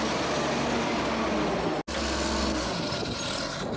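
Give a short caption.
Natural-gas (LNG) engine of a 1994 WhiteGMC garbage truck running loud while its Amrep automated side arm handles a cart.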